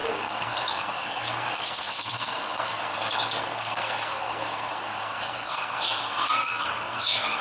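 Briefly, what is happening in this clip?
House sparrow chirping: clusters of short, sharp cheeps repeated throughout.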